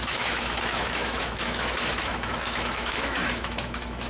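Thick plastic sheeting crinkling and crackling in irregular bursts as it is handled around a mattress.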